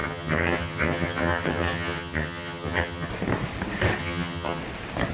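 Miniature pinscher gnawing on a hard chew stick: faint, irregular clicks and scrapes of teeth on the chew, with one sharper click about three and a half seconds in.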